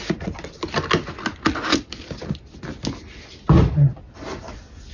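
Cardboard box and packaging rustling, scraping and clicking as items are handled inside it, with one loud dull thump about two-thirds of the way through.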